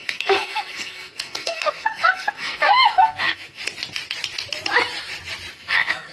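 A cat's short, high meows, the clearest about two and a half seconds in, among scattered light clicks and taps.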